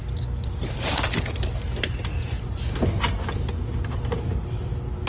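Scattered light metallic clicks and taps of a hand nut driver working the single screw on an air-conditioner capacitor's mounting bracket, with a sharper knock near the end, over a steady low hum.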